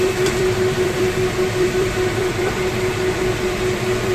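Cauliflower and red bell pepper stir-frying in a nonstick wok: a steady, even hiss under a constant hum, with a faint tap of the spatula against the pan about half a second in.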